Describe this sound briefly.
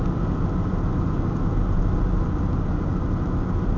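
Steady road and engine noise of a moving car, heard from inside the cabin.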